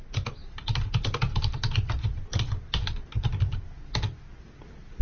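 Typing on a computer keyboard: a run of keystrokes for about four seconds, then one last separate keystroke near the end as the typed command is entered.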